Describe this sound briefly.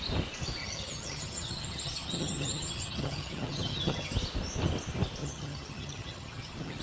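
Outdoor ambience with small wild songbirds giving short high trills a few times and scattered chirps, over a steady hiss.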